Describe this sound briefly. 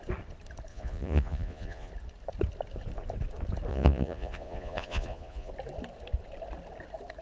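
Muffled underwater sound heard through a GoPro's waterproof housing: water moving and bubbling around the camera with a low rumble, and a few sharp knocks.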